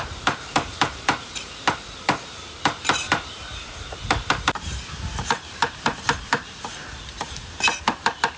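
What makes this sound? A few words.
food chopping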